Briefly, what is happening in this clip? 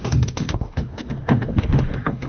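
Freshly landed mahi-mahi (dolphinfish) flopping on a boat deck, its body and tail slapping the deck in rapid, irregular knocks.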